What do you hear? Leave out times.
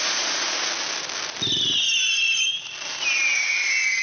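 Four Seasons 'El Toro' firework firing shots with whistling tails: a low thump at each launch.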